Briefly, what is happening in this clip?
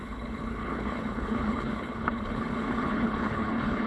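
A few sharp knocks.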